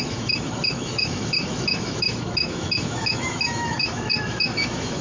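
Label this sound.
infusion pump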